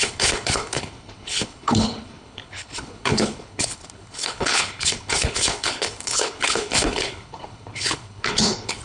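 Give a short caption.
A Gilded Tarot deck being shuffled by hand.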